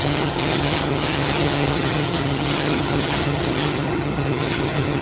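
Window-unit air conditioner running with a steady hum, with a few light crinkles of a plastic bag being handled.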